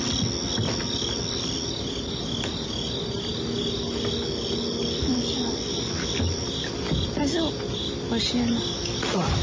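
Night insects calling: a steady, high pulsing trill, with a second steady high tone that stops about six seconds in. Scattered light knocks and handling sounds are mixed in.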